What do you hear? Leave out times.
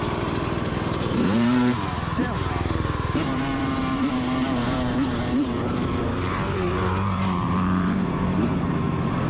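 Dirt bike engine running and revving, its pitch climbing and dropping several times as it accelerates and backs off.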